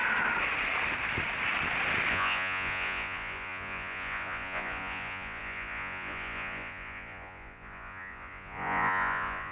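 Dry grass stalks rustling and crackling as they are brushed through, with a sharp crack about two seconds in and a brief louder burst around eight and a half seconds in.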